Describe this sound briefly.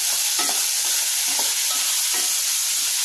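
Ridge gourd and chana dal frying in oil in a nonstick kadhai with a steady sizzle.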